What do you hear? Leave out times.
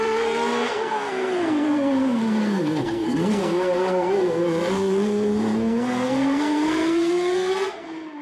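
Naturally aspirated BMW S38 straight-six, de-stroked to 3.3 litres and revving to about 10,500 rpm, in a Ford Escort Mk2 race car, heard from inside the cockpit at full throttle. The note holds high with a few short breaks at gear changes.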